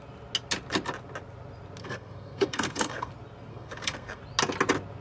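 Sharp metallic clicks and taps of a small socket driver tightening the side mirror's mounting nuts inside the door, in short irregular groups.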